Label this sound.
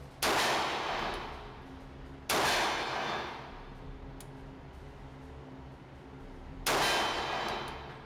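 pistol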